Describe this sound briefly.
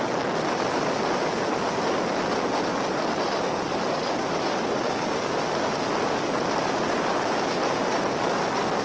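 Steady rush of wind and road noise from a Yamaha XT1200Z Super Ténéré motorcycle riding along at speed, picked up by its on-board camera.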